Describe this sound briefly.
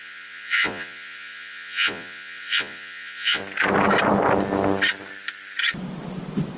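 Cordless drill/driver (DeWalt 20V) driving a screw into a door frame: a series of short trigger bursts of the motor.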